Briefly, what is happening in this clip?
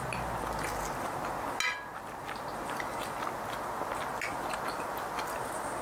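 Metal spoon clinking and scraping against a plate during a meal, with chewing between.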